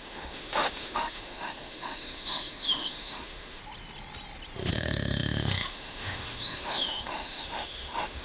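A lion's growl, one low call about a second long a little past the middle, over faint bird calls.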